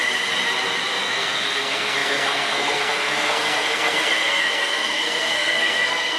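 Class 350 Desiro electric multiple unit running past close by: steady high-pitched electric whine over the rumble of wheels on rail. It grows slightly fainter near the end as the train draws away.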